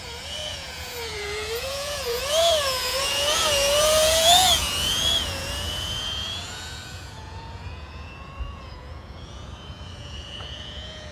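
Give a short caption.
64 mm electric ducted fan of a foam RC F-16 jet, driven by a brushless motor, whining in flight. Its pitch rises and falls with each throttle change.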